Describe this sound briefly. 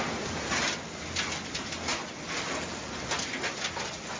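Cross flow chain shredder running while it crushes washing machines and refrigerators: a loud, continuous rattle and clatter of shredded fragments hitting the steel housing and pouring onto the conveyor.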